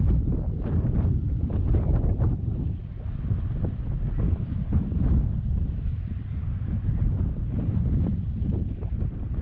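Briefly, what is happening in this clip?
Wind buffeting the microphone in uneven gusts, a heavy low rumble that swells and eases throughout.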